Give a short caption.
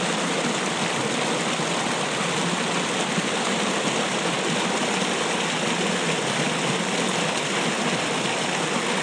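Small snowmelt stream rushing steadily over a short drop, the water churning and splashing into white water.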